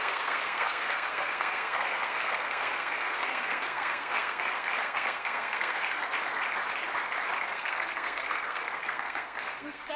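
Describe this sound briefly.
Audience applauding after a speech.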